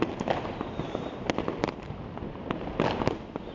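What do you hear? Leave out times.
Massed fireworks and firecrackers going off all over a city, heard from a distance: a continuous rumble of bangs with dense crackling and frequent sharp reports.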